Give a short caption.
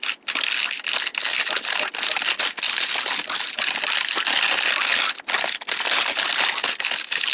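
Thin plastic carrier bag crinkling and crackling close to the microphone as fingers pull and tear at it to make an eye hole. The crackle runs almost without pause.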